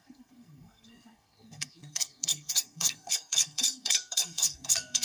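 Rapid, sharp knocking of a wooden stick against the metal blade of a hand hoe, about five strikes a second. It starts nearly two seconds in and has a slight metallic ring.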